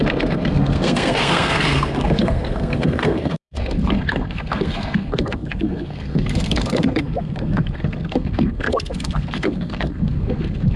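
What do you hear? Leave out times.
Water slapping and splashing against the hull of a drifting Sea-Doo GTX jet ski in short, irregular bursts, over a steady low rumble of wind on the microphone.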